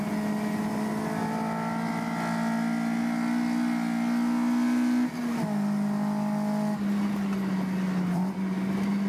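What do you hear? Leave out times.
Toyota Beams 3S-GE four-cylinder engine in an AE86 drift car, heard from inside the cabin and held at high revs while drifting.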